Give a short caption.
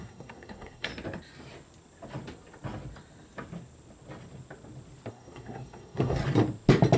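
Irregular knocks, clunks and scrapes of plywood boards and tools being handled and shifted on a plywood boat deck.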